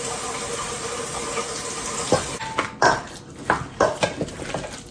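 A utensil clicking and scraping against a stainless steel mixing bowl as mashed potato, flaked cod and diced onion are stirred together, a handful of sharp knocks starting about halfway in. Before that, only a faint steady hum.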